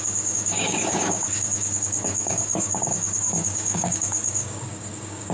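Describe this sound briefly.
Crickets chirping in a steady, high, rapidly pulsing trill.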